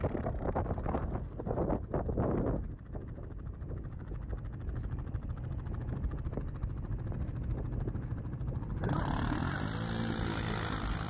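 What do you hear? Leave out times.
ATV engine running under load.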